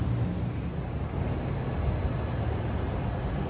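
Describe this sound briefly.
Steady low rumble of distant city traffic heard from high above the streets, with no distinct events standing out.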